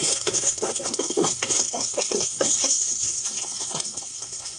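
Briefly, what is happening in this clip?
Pork cubes frying in an aluminium pot, sizzling and crackling in their own fat.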